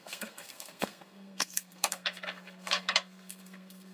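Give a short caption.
White PVC pipe fittings and pipe knocking and clattering on a wooden workbench as they are picked up and set down, in many irregular sharp clicks and knocks.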